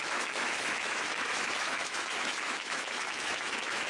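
Audience applauding: many hands clapping in a dense, steady stream.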